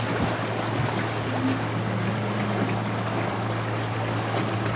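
Steady rush of river water, with a low steady hum underneath.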